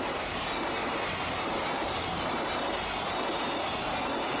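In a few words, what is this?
freight train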